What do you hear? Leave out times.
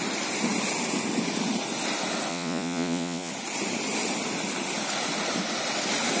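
Small sea waves washing onto the shore.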